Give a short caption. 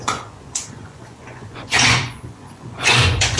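Hands squishing and squeezing a large mass of glossy slime in a plastic tub, making wet squelches.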